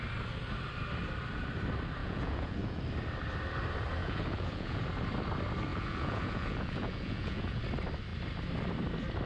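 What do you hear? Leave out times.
Yamaha R15 sport bike's single-cylinder engine running under way, with heavy wind noise on the microphone.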